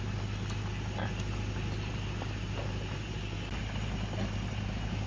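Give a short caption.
A steady low mechanical hum, with a few faint clicks.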